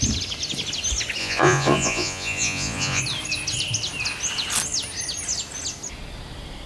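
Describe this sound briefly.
A large beech round being split by hand: four quick strikes.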